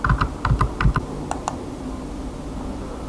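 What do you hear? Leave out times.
Quick clicking of computer keys in bursts.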